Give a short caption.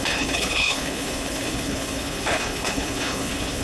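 A cooking utensil tapping and scraping against a frying pan of flounder fillets.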